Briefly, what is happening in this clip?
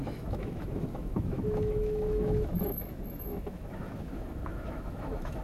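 Telephone ringback tone heard through a phone.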